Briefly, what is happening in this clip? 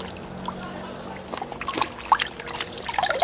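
Water sloshing, splashing and dripping from soaked wedge-heeled knee boots as they move in a tub of water and step out onto wet paving, with scattered squelching, splashing steps in the puddle.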